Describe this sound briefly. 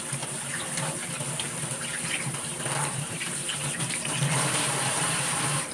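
Kitchen tap running steadily, the water pouring through a plastic strainer of ground pork and splashing into a stainless steel sink.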